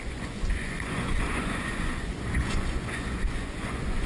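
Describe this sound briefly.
Wind buffeting the camera microphone as a low, uneven rumble, with footsteps in dry sand and clothing rustling at a walking pace.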